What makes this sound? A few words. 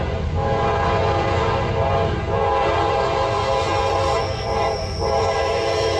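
train horn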